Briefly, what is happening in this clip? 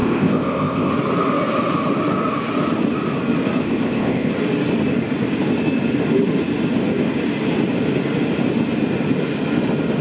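Railway wagons rolling past steadily, their wheels clattering in an even rhythm over the rail joints.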